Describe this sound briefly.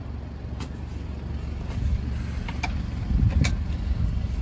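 Plastic clicks and knocks from the BMW X3's rear-armrest fold-out cup holder being handled and pushed back into the armrest.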